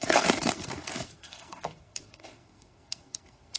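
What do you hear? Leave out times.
Plastic cello-pack wrapper of basketball trading cards crinkling and being torn open.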